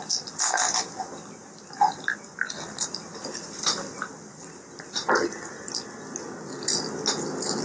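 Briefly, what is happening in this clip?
Kitchen shears snipping through a raw chicken along its backbone, cutting through the rib bones.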